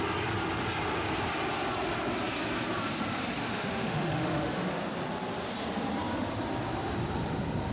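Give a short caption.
Airbus A319 airliner's twin jet engines on final approach, passing overhead.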